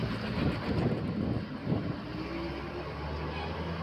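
Diesel bus engine pulling away from a stop, heard from inside the bus at an open window, with the body rattling. The engine note rises about two seconds in, then settles into a steady low drone as the bus gets under way.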